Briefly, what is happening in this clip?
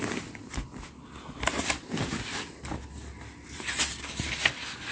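A hardcover children's picture book being opened and its pages turned.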